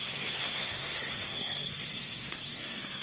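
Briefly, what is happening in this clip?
Insects trilling and buzzing steadily in the background.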